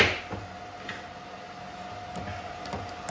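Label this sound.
clicks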